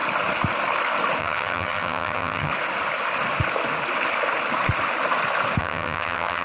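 Shallow rocky stream babbling steadily as the water runs over stones and a bamboo pole lying across it, with a few soft low thumps.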